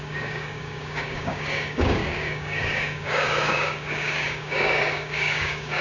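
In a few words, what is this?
breathing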